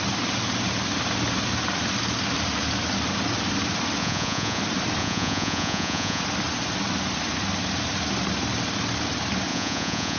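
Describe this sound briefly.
Vibratory finishing bowl running steadily, a low hum with a constant hiss of the ceramic media churning around the parts, while it works through the paste stage of isotropic superfinishing.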